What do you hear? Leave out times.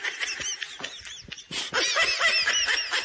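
Laughter.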